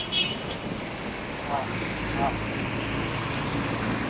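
Low, steady hum of city street traffic, with a vehicle's engine hum growing a little louder about halfway through.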